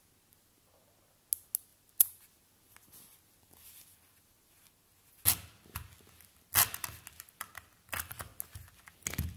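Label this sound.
magnetic balls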